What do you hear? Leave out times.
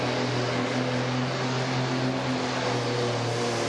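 Modified farm tractor's engine running hard under full load as it drags a pulling sled down the track. It holds a steady drone at a near-constant pitch, with a few brief dips.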